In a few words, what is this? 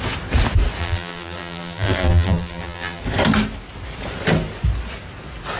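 dog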